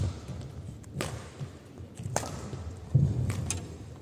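Badminton rally: a racket strikes the shuttlecock four times, a sharp crack about every 1.2 s, with dull thuds of players' feet landing on the court between hits.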